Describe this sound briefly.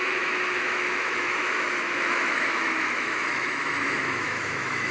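Loaded Dongfeng dump truck driving slowly past at close range. Its engine gives a faint low, steady note under a loud, even hiss of running noise.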